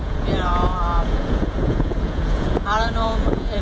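Steady road and wind rumble inside a moving car's cabin, with wind buffeting the phone's microphone. Two short voiced sounds from the driver come about a second in and near the end.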